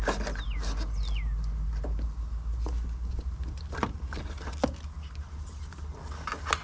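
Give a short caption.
Handling noise from power cables and a refrigerant hose being fed up through a hole in a truck floor: scraping and rubbing, with scattered light clicks of the cable ends and a few short squeaks.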